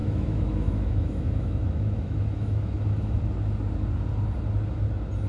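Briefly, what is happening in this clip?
Diesel railcar express train pulling away: its underfloor engines and wheels running on the rails.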